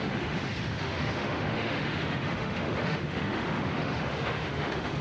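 A steady rumbling roar from a huge blaze and billowing fireball, with no separate blasts or cracks.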